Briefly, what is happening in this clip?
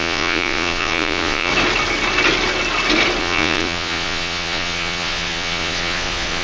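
Steady rush of water in a canal lock, with a narrowboat's engine running slowly underneath.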